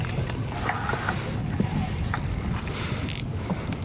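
Spinning reel being cranked to retrieve line, a faint mechanical whir with small ticks from the gears, over a steady low hum.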